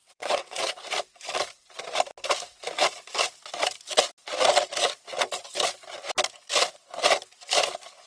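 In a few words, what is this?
brush rustling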